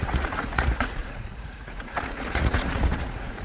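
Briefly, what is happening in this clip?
Wind rushing over the helmet-camera microphone and tyres rumbling over a rocky dirt trail as an e-mountain bike rolls downhill, with a few knocks from the bike going over rocks.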